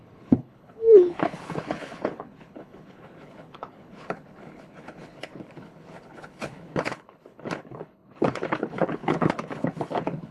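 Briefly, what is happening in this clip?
Paper gift bag and its tissue paper rustling and crinkling in bursts as the bag is opened and unpacked, with a few sharp clicks of handling.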